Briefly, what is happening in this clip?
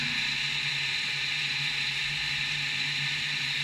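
CNC milling machine running: a steady high whine over a hiss.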